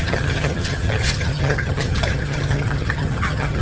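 Several pit-bull-type dogs chewing and crunching raw meat and bone, a scatter of short irregular clicks over a steady low rumble.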